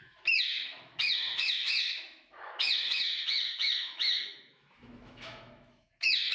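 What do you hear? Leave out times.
Caged parakeets squawking: four bursts of rapid, shrill calls, three to five notes each, with short pauses between.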